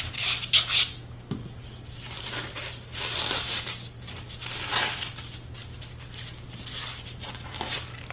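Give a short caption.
Crepe paper crinkling and rustling as strips are handled, folded and pressed down, in short bursts.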